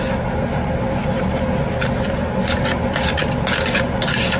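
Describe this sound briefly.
A deck of oracle cards being shuffled by hand.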